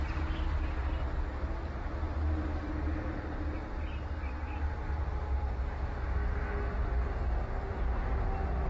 八里, Bali Dist., 新北市 - Traffic Sound
Traffic Sound, Cicadas cry, Bird calls
Sony PCM D50
New Taipei City, Taiwan